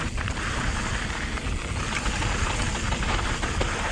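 Mountain bike descending a loose, rough dirt trail at speed: tyres rolling and skittering over gravel and dirt, a steady rough noise with a strong low rumble and a few sharp clicks from the bike.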